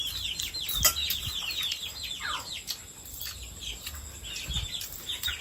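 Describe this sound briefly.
Chickens calling.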